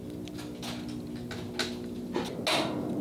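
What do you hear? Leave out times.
Spoons scraping and stirring thick wet clay paste in ceramic bowls, in a string of short strokes.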